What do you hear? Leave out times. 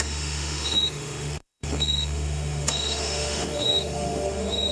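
Film soundtrack.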